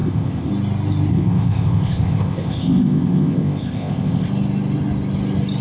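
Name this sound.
lawn mower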